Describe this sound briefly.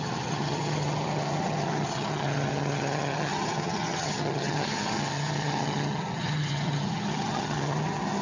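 Several demolition derby cars' engines revving hard at once, their pitches rising and falling over and over as they ram one another, with a few sharp bangs of collision.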